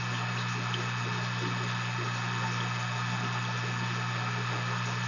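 Steady low hum of a fish-room pump running, with an even hiss over it.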